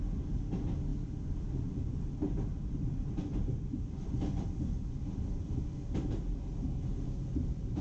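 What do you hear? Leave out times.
Iga Railway electric train running along the track.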